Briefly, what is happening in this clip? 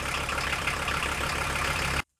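Volkswagen T4 van engine turned over by a new starter motor. It catches straight away without any noise and settles into a steady idle.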